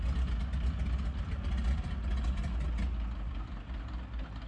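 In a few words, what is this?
engine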